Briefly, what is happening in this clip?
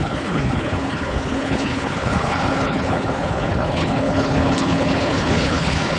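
Steady urban din of street traffic and construction machinery, with an engine hum that comes and goes.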